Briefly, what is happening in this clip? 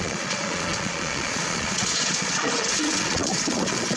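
Hydraulic excavators running while loading screened gravel and sand, with a constant rattling and scraping of stones against steel buckets and a dump truck bed.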